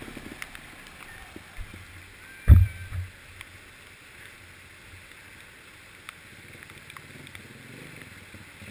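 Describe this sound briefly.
Rushing water of a swollen stream around a trials motorcycle being worked through it.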